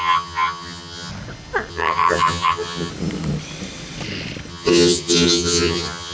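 Northern elephant seals calling: three bouts of throaty, pulsed calls, the first at the start, a rapid run of pulses around one and a half seconds in, and the loudest about four and a half seconds in.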